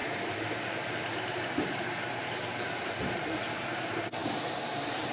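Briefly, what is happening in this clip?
Top-loading washing machine filling with hot water: a steady rushing hiss of water pouring into the empty tub, which starts abruptly.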